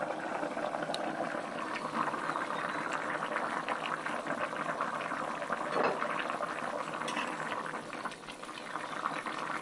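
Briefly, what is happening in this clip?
Fish broth with eggplant and potatoes bubbling and boiling in a metal pot: a steady bubbling hiss, with a few sharp clinks of a ladle against the pot.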